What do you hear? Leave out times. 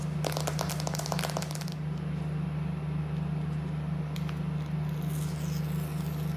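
Fingers and nails scraping and rubbing on a sealed paperboard iPhone 16 Pro Max box as it is worked at to open it.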